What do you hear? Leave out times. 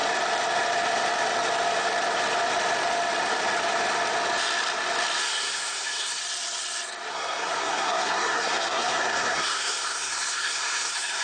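Inland DFS-100 frag band saw running and cutting through coral rock.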